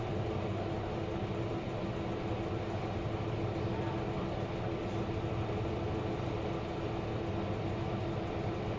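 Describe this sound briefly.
Scania K230UB bus's five-cylinder diesel idling steadily while stopped, heard inside the upper deck.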